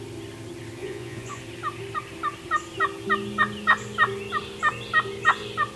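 Wild turkey yelping: a long series of about fifteen short notes, each dropping in pitch, about three a second, beginning about one and a half seconds in and growing louder toward the middle.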